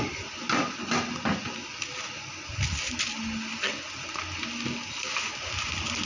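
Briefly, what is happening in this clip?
Firewood crackling and popping in a wood-burning clay stove, with irregular sharp pops.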